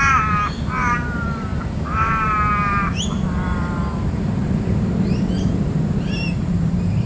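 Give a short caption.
A crow cawing in repeated runs of loud, short calls, some runs trailing off into quicker notes.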